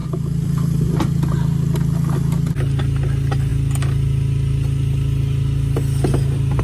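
A vehicle engine runs steadily with a low hum, while parts in the engine bay are handled: scattered clicks and clatter, with a brief rattle near the end.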